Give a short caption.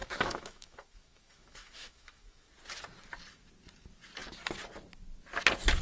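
Sheets of paper being handled and shuffled.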